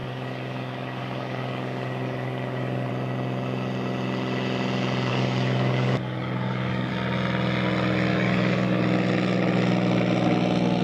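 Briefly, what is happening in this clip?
Small single-engine propeller plane flying low overhead: a steady engine-and-propeller drone that grows louder.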